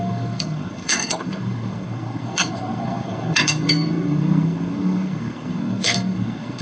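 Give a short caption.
Small metal mesh sieve clinking and tapping against a ceramic bowl as a flour mix is sifted through it.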